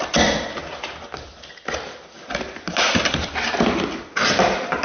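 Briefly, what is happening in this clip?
A cardboard retail box being opened and unpacked by hand: cardboard flaps and inserts scraping and knocking, and plastic wrapping rustling.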